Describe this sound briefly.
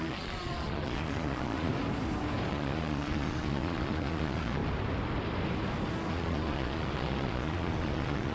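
Motorcycle engine running on the move, with wind rush on the microphone.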